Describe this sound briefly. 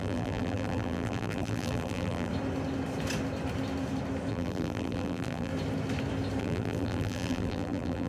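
City bus driving, heard from inside at the front of the cabin: a steady hum over low engine and road rumble.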